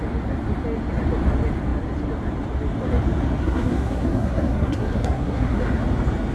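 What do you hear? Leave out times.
Steady engine and road rumble heard from inside an intercity coach bus cruising on a highway, with faint voices in the background.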